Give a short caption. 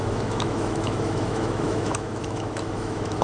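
Boston Terrier licking and lapping at a frozen dog ice cream on a stick: irregular small wet smacks and clicks of tongue and mouth, over a steady low hum.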